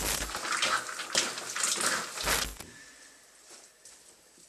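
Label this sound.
knocking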